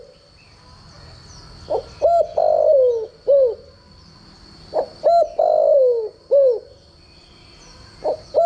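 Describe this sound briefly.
Spotted dove cooing.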